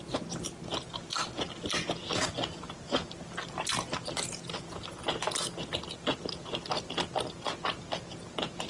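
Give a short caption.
Close-miked eating of shrimp in chili sauce.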